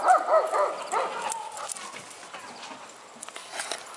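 A puppy giving a quick run of short, high-pitched barks in the first two seconds, the last one drawn out, then fading.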